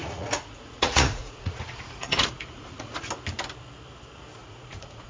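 A handful of knocks, clicks and bumps: handling noise and footsteps as the camera is carried through the RV interior. The loudest thud comes about a second in, another about two seconds in, then it quietens.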